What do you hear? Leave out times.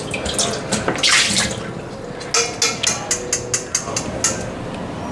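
Kitchen tap running over whole eggplants held above a stainless steel bowl in the sink.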